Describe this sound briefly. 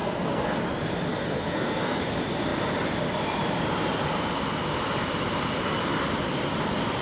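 Jet engines of Blue Angels F/A-18 Super Hornets running at taxi power as the jets pass one after another: a steady, loud jet rush with a high turbine whine that slides up and down in pitch.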